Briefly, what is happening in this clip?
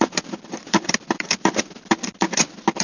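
Scissors cutting through polar fleece fabric.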